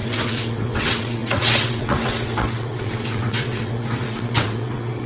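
Spatula scraping and turning ground falafel mixture against the sides of a food processor bowl: a string of short, irregular scrapes and rustles over a steady low hum.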